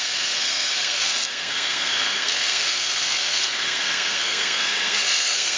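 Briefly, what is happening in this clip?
Angle grinder with a cut-off disc cutting through a steel sword-guard blank clamped in a vise: a loud, steady grinding with a wavering whine.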